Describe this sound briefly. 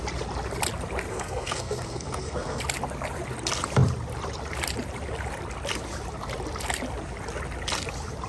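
Kayak paddle strokes.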